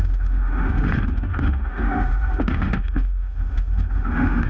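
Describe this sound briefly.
Rowing shell under way: steady low wind rumble on the microphone and water rushing along the hull, with sharp knocks from the oars turning and catching in their gates with each stroke.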